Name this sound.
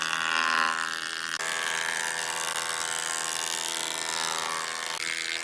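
power tools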